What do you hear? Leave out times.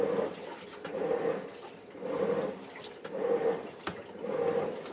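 Panasonic NA-F60B10 top-loading washing machine agitating its load in the fabric-softener rinse: after a low hum and a few light clicks.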